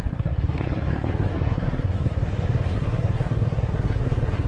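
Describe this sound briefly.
Motorbike running while being ridden along a street.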